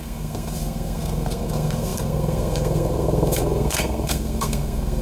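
A deck of tarot cards being shuffled by hand, with a few sharp card snaps about four seconds in. Under it runs a faint steady hum that swells and then eases off.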